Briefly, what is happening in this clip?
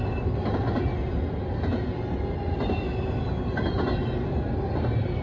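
Double-stack intermodal freight train rolling past at a grade crossing.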